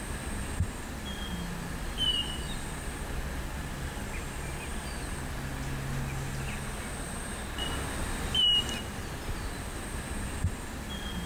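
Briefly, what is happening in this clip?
Outdoor ambience of steady hiss and low hum with a few short bird chirps and single clicks.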